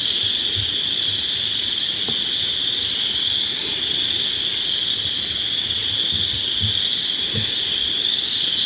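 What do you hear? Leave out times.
A steady, high-pitched outdoor chorus of calling animals.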